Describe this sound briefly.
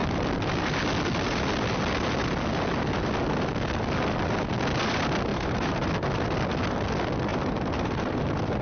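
Heavy wind rushing over the microphone on a fast-moving Suzuki motorcycle, with the engine running underneath, steady and loud throughout.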